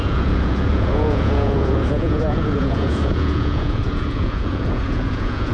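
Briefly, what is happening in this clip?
Motorcycle engine running under the rider in traffic, its pitch climbing and dropping in steps as it accelerates and shifts gears.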